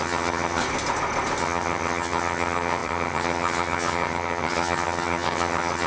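Seco 335.25 disc milling cutter with indexable inserts cutting into a steel block: a steady, dense, rough cutting noise made of many fine, rapid ticks from the inserts striking the metal.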